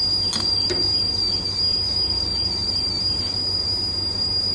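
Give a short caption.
A cricket's steady, unbroken high-pitched trill runs throughout.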